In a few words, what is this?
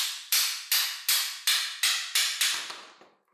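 tapping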